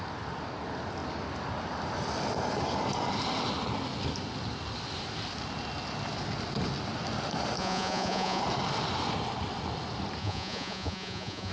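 Distant roar of an Atlas V rocket launch heard from about 2.6 miles away: a rough, rumbling noise that swells twice, with a few sharp crackles, the loudest about six and a half seconds in.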